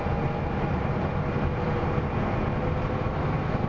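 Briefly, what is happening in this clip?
Cabin noise of a LiAZ-5250 diesel intercity bus cruising on a highway: a steady engine and drivetrain drone with a whine that drifts slowly up and down in pitch, over road rumble.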